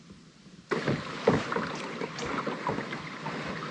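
Water lapping and splashing against a kayak's hull as it moves on the river. It starts suddenly about a second in, with many small irregular splashes and knocks in a steady wash.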